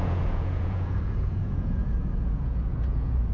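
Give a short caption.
Steady road noise inside a moving car's cabin: low engine and tyre rumble with a wash of wind and road hiss.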